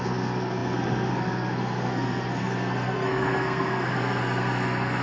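Skid steer loader engine running steadily, with a constant low hum.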